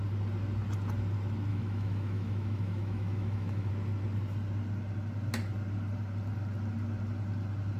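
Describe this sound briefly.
Whisk and spatula stirring a thick béchamel sauce in a stainless steel pot.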